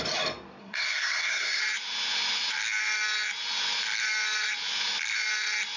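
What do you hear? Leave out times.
Round needle file rasping along a slot cut into a brass hex bar.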